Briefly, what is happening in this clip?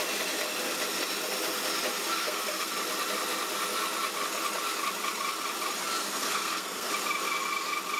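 1948 Delta band saw, driven by a 1 HP Dayton motor, running and cutting through pieces of wood in several short cuts, with the shop dust collector's suction running on the saw. A steady whine sits over the blade's rasp, and the sound shifts abruptly several times from one cut to the next.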